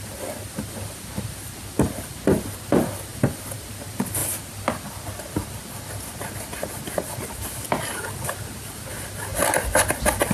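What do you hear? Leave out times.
A small knife cutting and scraping through blocks of kinetic sand on a hard tabletop: scattered sharp taps of the blade on the table.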